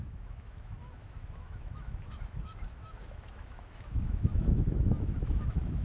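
Wind buffeting the microphone in gusts, growing louder past the middle, with a few faint goose honks in the first half.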